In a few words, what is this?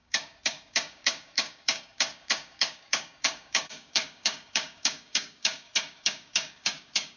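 hammer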